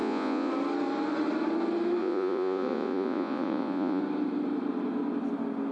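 A pack of racing sport motorcycles accelerating hard away from the start, many engines revving up together through the gears, growing fainter near the end as the bikes pull away.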